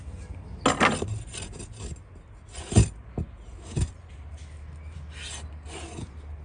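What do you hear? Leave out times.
A large knife sawing and scraping through a raw lamb carcass, meat and fat rubbing against the blade, with several sharp knocks as the blade strikes bone or the board.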